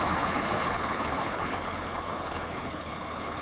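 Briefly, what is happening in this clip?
Car driving along a winding road, heard from inside the cabin.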